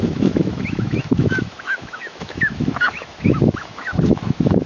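A flock of domestic ducks crowding in to feed, giving repeated low raspy quacks in clusters, mixed with many short high peeps. The calls thin out briefly about one and a half seconds in, then pick up again.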